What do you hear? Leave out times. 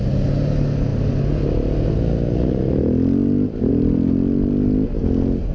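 KTM 690 SMC R supermoto's single-cylinder engine under way, revving up and easing off again and again. Its pitch climbs in several spells, each one ending in a drop.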